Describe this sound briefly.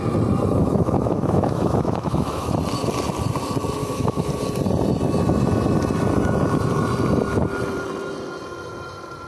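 Rad Power Bikes RadRunner e-bike's rear geared hub motor whining steadily under power as it rides along the road, with tyre and road noise.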